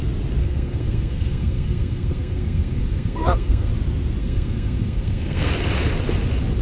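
A single short honking bird call, likely from a waterfowl, a little past the middle, over a steady low outdoor rumble. A brushing rustle comes in near the end.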